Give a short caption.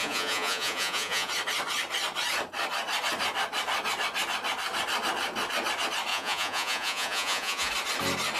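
Hand file rasping along the steel edge of an old billhook blade, sharpening it in quick, even back-and-forth strokes.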